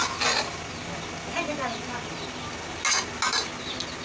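A spoon stirring and scraping in a pot of Malabar-spinach and lentil dal, in short strokes: two early on and a louder quick run of three about three seconds in, over a steady low hiss of the cooking.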